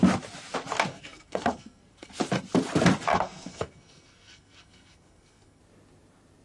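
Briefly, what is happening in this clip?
Irregular thumps, knocks and rustles of a child scrambling off a bed and moving about a small room, in two busy spells with a quieter stretch between.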